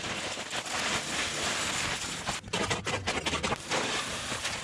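Gravel poured from a bag into a post hole: a dense rattle of small stones for about a second near the middle, over a steady hiss.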